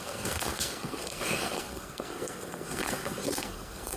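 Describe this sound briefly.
Footsteps through forest undergrowth of sticks and pine needles: an irregular run of snaps, crackles and crunches underfoot.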